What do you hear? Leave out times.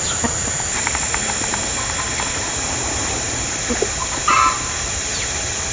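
Chickens clucking softly.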